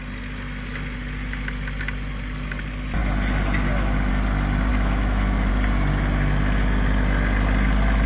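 Kioti CK2610 compact tractor's diesel engine running steadily, with a sudden step up in loudness about two and a half seconds in.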